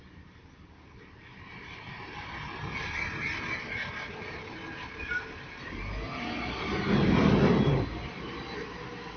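Automated side-loader garbage truck driving past on a wet street. Its engine and the swish of its tyres on the wet road build up over a few seconds, are loudest as it passes about six and a half to seven and a half seconds in, then fade as it pulls away.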